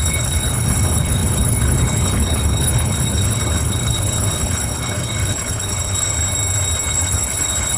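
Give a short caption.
Boeing 737 engine fire warning bell ringing without pause, signalling an engine fire, over the low rumble of the aircraft decelerating on the runway under braking in a rejected takeoff.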